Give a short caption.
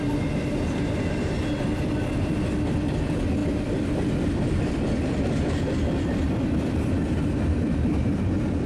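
BNSF double-stack intermodal freight train's well cars rolling past at steady speed: a continuous rumble of steel wheels on rail, with a steady low hum and faint higher tones coming and going.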